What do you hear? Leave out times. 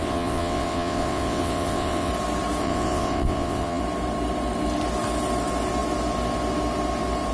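Steady mechanical hum with several steady tones, from the running ink system of a Citronix 3300 continuous inkjet printer while solvent is flushed into its printhead gutter.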